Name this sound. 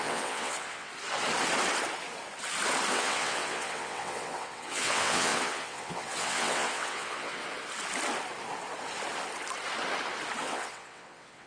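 waves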